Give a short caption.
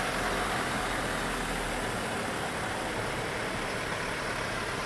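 A slow convoy of police vans and buses driving past, a steady mix of engines and tyre noise.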